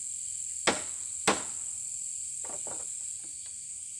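A steady, high-pitched chorus of night insects such as crickets, with two sharp knocks about a second in, half a second apart, and a few softer clicks a little later.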